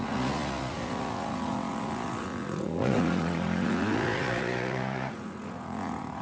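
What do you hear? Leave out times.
Quad ATV engines revving up and down on a muddy trail, the pitch rising and falling again and again as the throttle is worked.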